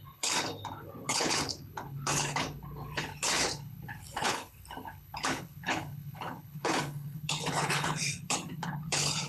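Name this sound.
spatula and pan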